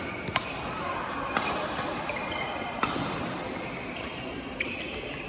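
Badminton rally: several sharp racket-on-shuttlecock hits about a second apart, with court shoes squeaking briefly on the court mat in between, in a large echoing sports hall.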